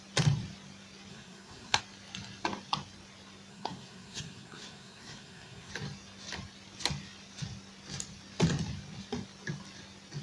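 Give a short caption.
Clicks, taps and light plastic knocks from a compact camera being screwed onto the bolt of a homemade bottle-cap mount on a PVC pipe.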